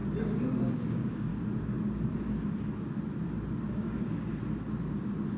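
Steady low hum and rumble of background noise, unchanging throughout.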